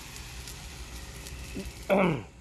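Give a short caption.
Electric arc welding on a steel roof truss.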